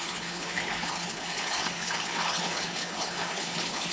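Car engine running with a steady hum as the car creeps forward, its tyre rolling on concrete up against a row of dishwasher pods without a clear crunch.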